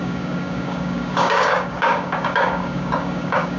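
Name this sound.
metal tools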